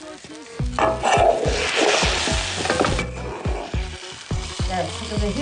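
Metal ladle scraping and knocking in a hot wok as pieces of cured pork are lifted out. About a second in there is a loud sizzle that lasts about two seconds, then the knocks and scrapes go on more quietly.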